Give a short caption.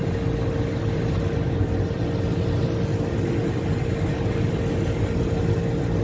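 Brazing torch flame burning steadily against a brass fitting on a copper refrigerant line, a continuous hiss with a low rumble and a steady hum underneath.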